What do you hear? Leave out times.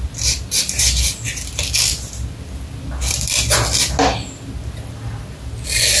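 Kitchen knife slicing through ripe mango flesh and scraping against a wooden chopping board: faint, quick rasping strokes in several short runs.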